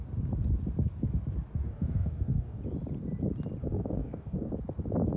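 Wind buffeting a phone microphone outdoors, an uneven low rumble in gusts that grow stronger near the end.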